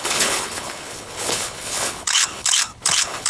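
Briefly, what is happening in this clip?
Rustling of snow gear being handled.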